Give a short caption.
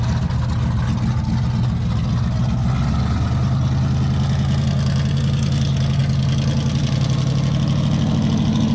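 A loud car engine running close by at a steady speed.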